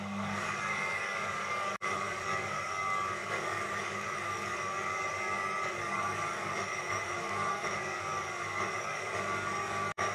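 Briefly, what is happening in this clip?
Proxxon PD 250/e benchtop metal lathe running with a steady whine while a hand-held tool is worked against the spinning stainless steel part.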